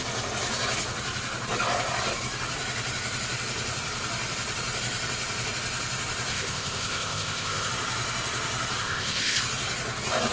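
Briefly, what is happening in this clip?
A machine running steadily with a constant low hum.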